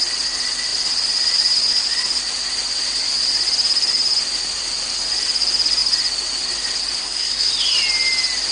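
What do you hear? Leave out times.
Night chorus of crickets: a steady, high chirring that swells and fades slowly.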